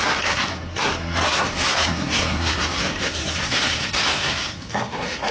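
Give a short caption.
Heavy paper cement bag being handled and folded by hand, crinkling and rustling irregularly with occasional sharper crackles.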